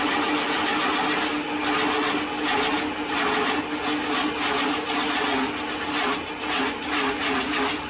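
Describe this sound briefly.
Woodworking machine running with a steady hum while its cutter hollows out a log.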